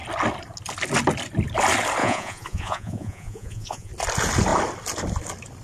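Sea water sloshing and slapping against the hull and outrigger float of a small outrigger canoe, coming in uneven surges.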